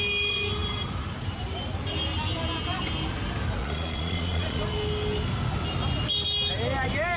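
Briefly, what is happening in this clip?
Congested street traffic: a steady rumble of idling motorcycle engines with several long horn honks.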